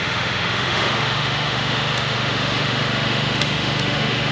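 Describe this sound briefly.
Small engine of a homemade Pinzgauer-style 6x6 off-road buggy running steadily as it crawls over the forest floor.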